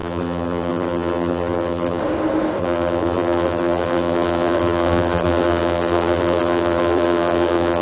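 Class 90 electric locomotive starting to pull away slowly: a steady electric hum with two held tones, growing louder as it moves off.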